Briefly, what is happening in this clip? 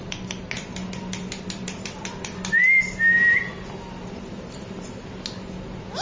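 Indian ringneck parakeet whistling.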